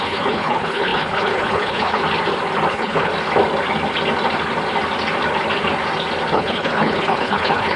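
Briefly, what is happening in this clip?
Water running steadily in a continuous gushing stream.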